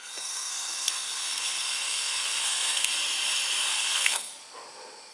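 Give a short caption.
Steady hiss of a long draw on a vape mod, air rushing through the tank's airflow as it is inhaled.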